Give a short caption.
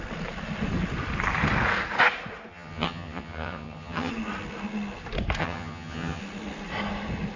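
A Santa Cruz Chameleon hardtail mountain bike riding a dirt trail, heard from a helmet-mounted camera. Wind rushes over the microphone along with tyre noise and scattered knocks and rattles over the ground.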